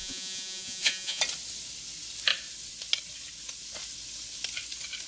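Shrimp frying in a pan: a steady sizzling hiss with scattered sharp crackles and pops.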